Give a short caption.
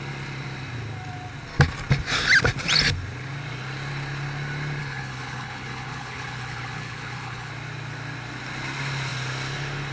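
Quad bike engine running steadily under way, its pitch dropping and rising again several times with the throttle.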